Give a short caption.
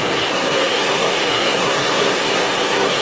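Nissan Quest's 3.5-litre VQ35 V6 held at a steady raised speed of about 2000 rpm to warm the engine while the cooling system is bled of air, heard from inside the cabin together with the heater blower fan.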